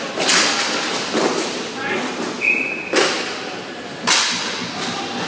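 Sharp cracks of inline hockey sticks and puck striking the floor and goal, three loud ones: about half a second in, near the middle and about four and a half seconds in. A short high steady whistle sounds just before the middle crack, with voices throughout.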